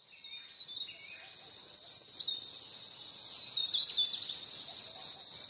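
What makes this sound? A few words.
insects and birds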